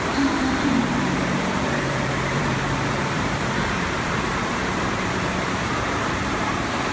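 Steady rushing of water pumped in a thin sheet up the slope of an indoor standing-wave surf machine, with a faint low steady hum beneath it.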